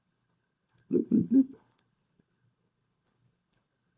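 Computer mouse clicking a handful of times, faint, short and sharp, while software menus are opened and a dialog box is brought up.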